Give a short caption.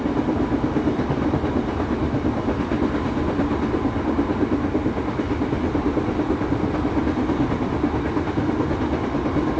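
Steady running noise of a KRL Commuterline electric commuter train heard from inside the carriage: the rumble of wheels on rails as the train travels along the line.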